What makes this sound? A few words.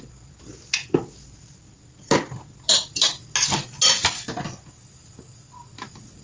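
dishes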